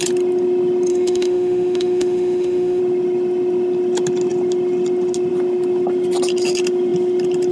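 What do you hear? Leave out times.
Steel parts of a home-built .32 ACP broomhandle pistol being fitted back together by hand.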